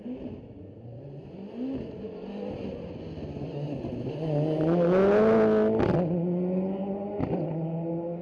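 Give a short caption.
Škoda Fabia R5 rally car's turbocharged four-cylinder engine driven flat out along a sprint stage, its pitch repeatedly climbing and dropping through gear changes and braking.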